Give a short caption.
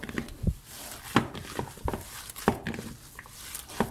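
Hands kneading raw minced meat (kefta) with spices in a bowl.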